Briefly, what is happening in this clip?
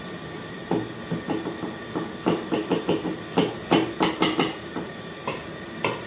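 Silicone spatula knocking and scraping against a plastic funnel while batter is worked through it into a plastic bottle.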